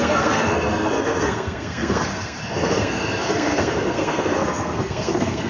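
A freight train's double-stack intermodal container cars rolling steadily past close by, a loud continuous noise of steel wheels on rail.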